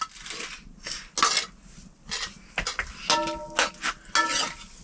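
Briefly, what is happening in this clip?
Cooking pots and utensils clattering and clinking in irregular knocks.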